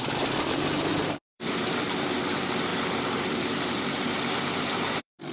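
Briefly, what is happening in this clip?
Spitfire Mk XVI's Packard Merlin V12 aero engine running loud and steady, in several short clips separated by sudden silent cuts.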